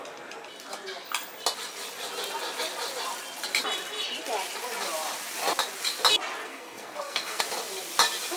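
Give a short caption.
A metal ladle scraping and clanking against a wok as green pepper and other vegetables are stir-fried, over a steady sizzle.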